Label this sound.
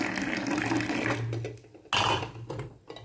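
tea pouring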